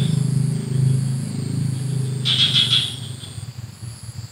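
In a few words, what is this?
rustling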